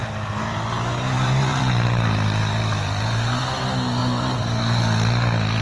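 A 250 cc ATV engine revving up and down in slow waves as the quad spins round in circles with its wheels slipping in snow and mud.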